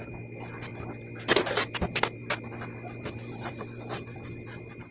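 Rubber-gloved hands wiping and scrubbing the top of a cabinet with a cloth: scratchy rubbing with a few knocks, the loudest cluster about one and a half seconds in. A steady low hum runs underneath.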